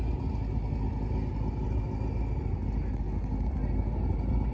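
C7 Corvette's V8 exhaust rumbling loud and deep as the car drives off down the street.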